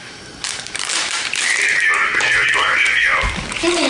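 A plastic zip-top bag crinkles as it is handled. Then a dog whines in a high, wavering tone for about two seconds.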